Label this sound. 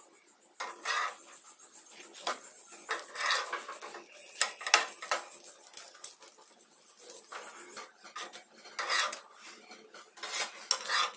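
cooking utensils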